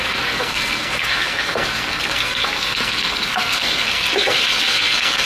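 Uncooked rice frying in hot garlic oil in a pot, sizzling steadily as the grains go in, with a few light clicks scattered through it. The sizzle grows louder about four seconds in.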